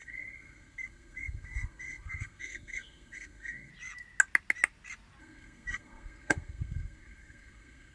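Small crested songbird calling in a quick, even run of short repeated chirps, about three a second. Four sharp clicks about four and a half seconds in and another about two seconds later are the loudest sounds.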